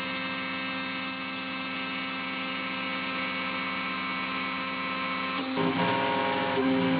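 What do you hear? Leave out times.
X-Carve CNC router cutting quarter-inch MDF with an eighth-inch bit.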